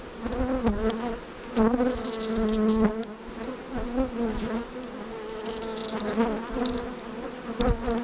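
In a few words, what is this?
bee swarm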